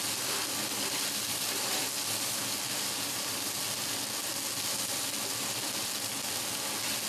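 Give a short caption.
Food sizzling steadily on a hot cast-iron griddle top over a barbecue.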